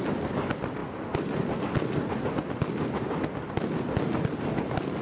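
Mascletà firecracker barrage: a dense, unbroken rattle of bangs with louder single salute-shell blasts standing out every second or so.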